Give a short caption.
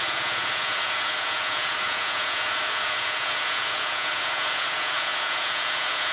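An engine idling steadily: a constant mechanical drone with a few held tones over a broad hiss, unchanging throughout.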